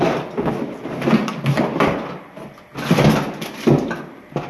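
Rummaging through a cardboard box of toys: cardboard scraping and shifting, with toys and books knocking and rustling against each other in irregular bursts.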